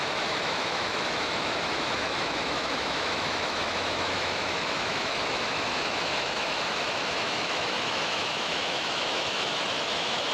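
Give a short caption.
Whitewater rapids of the Hinterrhein river rushing over boulders, a steady noise of churning water.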